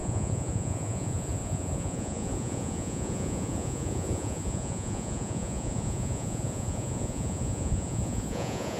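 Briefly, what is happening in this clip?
Insects such as crickets chirring steadily in a high-pitched drone, over a low rumble on the microphone.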